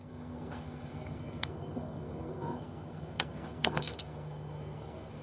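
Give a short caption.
Old microwave oven giving a steady low hum, with scattered light clicks and ticks.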